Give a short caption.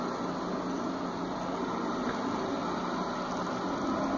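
A tow boat's engine running steadily under load as it pulls on a line, its pitch shifting a little now and then.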